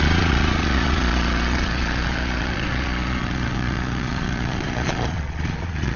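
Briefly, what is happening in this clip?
ATV engine running, its note rising and falling with the throttle as it pulls a trailer.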